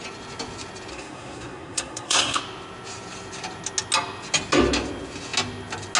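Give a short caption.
Flexible PEI-coated spring-steel print sheet being handled and flexed: scattered sharp clicks, taps and creaks as it bends and meets the magnetic bed, the ABS-PC prints on it staying stuck. A faint steady hum runs underneath.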